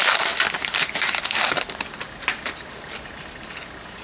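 Trading card pack wrapper being torn open and crinkled for about the first two seconds. After that it is much quieter, with a few faint light ticks as the cards are handled.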